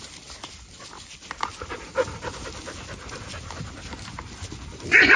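A dog panting softly, with a short, much louder noisy sound about five seconds in.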